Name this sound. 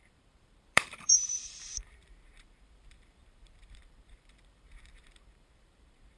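shotgun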